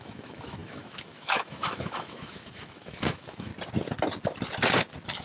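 Packaging being handled: scattered light clicks and taps of plastic and cardboard, the sharpest about three seconds in.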